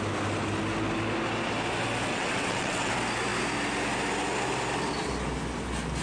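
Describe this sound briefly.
Heavy diesel trucks towing drawbar trailers pass close by, engines running over steady tyre and road noise.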